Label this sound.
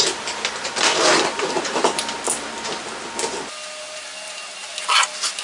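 wire connectors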